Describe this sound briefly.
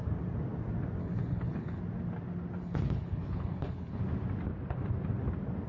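Fireworks display.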